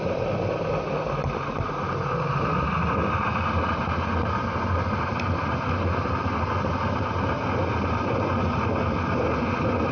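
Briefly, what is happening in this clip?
Model train running along the track: a steady rolling rumble and motor hum, with a few sharp clicks, picked up from a car in the train through an action camera's waterproof case.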